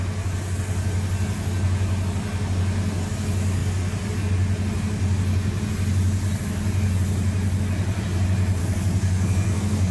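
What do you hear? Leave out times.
Two diesel-electric freight locomotives, a Union Pacific and BNSF lash-up, working under power as they approach with a tanker train. Their engines make a steady low drone that grows louder.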